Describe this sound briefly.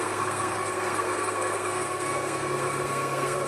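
Milling machine taking a slow cut with a T-slot cutter turning at about 200 RPM, the cutter milling a T-slot in metal.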